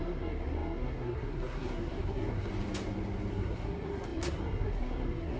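Elevator running as the car rises, a steady low mechanical rumble and hum, with two short clicks about two and a half and four seconds in.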